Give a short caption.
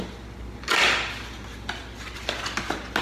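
Small cardboard box and plastic packaging being opened and handled by hand.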